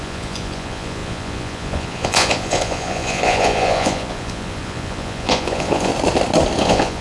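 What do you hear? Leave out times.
Scissors snipping and clear plastic wrapping crinkling as a plastic bag is cut and pulled open, in short scattered bursts with quiet gaps between.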